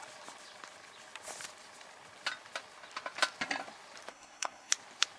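A horse moving about close by: scattered sharp, light clicks and taps over a quiet background, coming more often in the second half.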